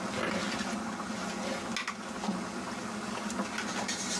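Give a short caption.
Onions and garlic frying in olive oil in a large aluminium stockpot as cut tomatoes are tipped in.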